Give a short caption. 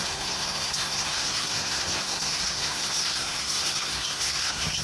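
John Deere 5100R tractor's diesel engine running steadily under load as it drives a New Holland 376 small square baler, with the baler's mechanical clatter and knocking as it picks up and packs hay.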